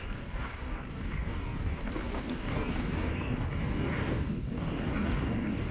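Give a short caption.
Wind rushing over a chest-mounted action camera's microphone as a mountain bike descends, with its tyres crunching over rocky dirt and the bike clattering over bumps.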